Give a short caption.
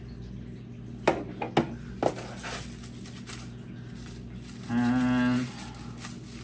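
Clear plastic wrapping crinkling and clicking as a small packed accessory is handled.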